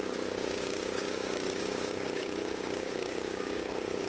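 Earthquake Victory rear-tine tiller's gas engine running steadily as its tines dig into hard garden soil.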